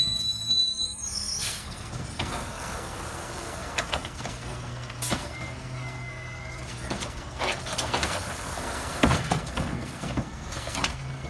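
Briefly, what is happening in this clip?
Peterbilt 320 automated side-loader garbage truck with a natural-gas engine, running at the curb.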